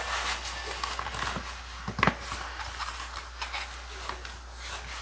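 White plastic lid of a NutriMill Classic grain mill's flour bowl being handled and fitted back onto the bowl: faint plastic rubbing and scraping, with one sharp click a little before halfway through.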